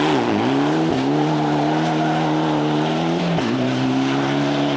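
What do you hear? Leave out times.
Rally cars at full speed on a special stage, one after another: engines revving hard and climbing in pitch, dropping back at each upshift, with tyres sliding and scrabbling on the loose, dusty surface through the corners.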